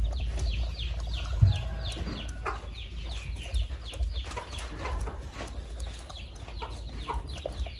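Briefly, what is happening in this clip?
Macaque's fingers picking and rummaging through a man's hair close to the microphone: soft, irregular rustling and crackling. Clucking fowl are heard in the background.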